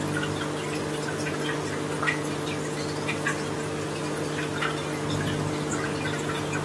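Aquarium filtration running faintly: a steady hum from the pump and filter, with small, scattered drips and trickles of water throughout.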